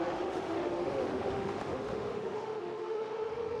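GP2 race cars' V8 engines running at high revs, a steady whining note that climbs slowly in pitch as the cars accelerate.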